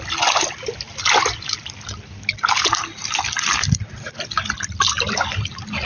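Wire-mesh keep basket full of live rudd being hauled out of shallow lake water, splashing and then draining, with water trickling and dripping from the mesh in several short bursts.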